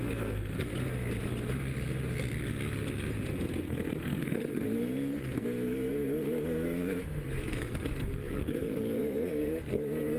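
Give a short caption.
2011 KTM 300 EXC's two-stroke single-cylinder engine under hard riding, revving up and falling back again and again, its pitch climbing through the revs several times.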